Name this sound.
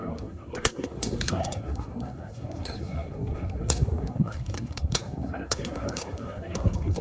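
rifle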